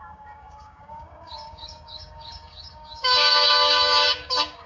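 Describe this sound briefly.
A bird chirps in quick high runs, over faint steady tones.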